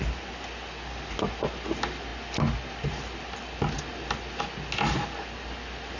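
Small clicks and knocks of alligator clips and jumper wires being handled and an alligator clip snapped onto a 9V battery terminal. They come in two clusters, about one and a half seconds in and about four to five seconds in, the loudest a sharp click about two and a half seconds in.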